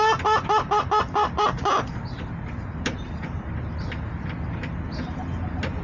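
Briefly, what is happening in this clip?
Chicken calling loudly: a rising note.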